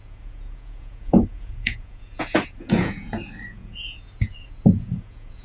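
Leatherman Surge multitool being handled: scattered short metal clicks and light knocks as its folding implements are swung open, the sharpest about a second in.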